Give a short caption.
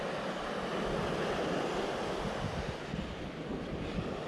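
Sea surf breaking and washing over a sandy beach, a steady rush of waves.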